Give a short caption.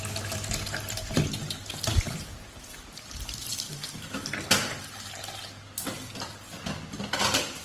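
Kitchen tap running into a stainless steel sink while dishes and a plastic basket are washed, the water flow steady.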